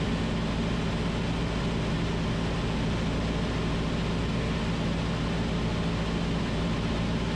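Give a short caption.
Light single-engine propeller aircraft in cruise, heard from inside the cockpit: the engine and propeller drone steadily at a constant pitch over a steady rush of air.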